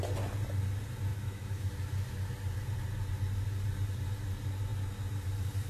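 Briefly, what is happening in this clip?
Dark ambient drone: a low, steady rumble.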